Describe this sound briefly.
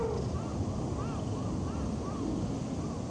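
Cat meowing.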